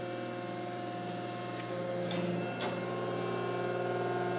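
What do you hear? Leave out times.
The hydraulic power unit of a Rockford hydraulic machine tool, an electric motor driving a hydraulic pump, running with a steady hum and whine.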